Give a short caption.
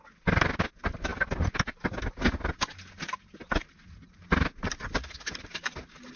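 Hammer and pry bar knocking and clattering irregularly in wall demolition work, in quick runs of sharp blows with short pauses between.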